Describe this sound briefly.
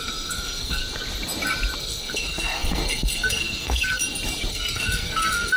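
Plough bullocks' neck bells tinkling faintly and irregularly as the pair works the field.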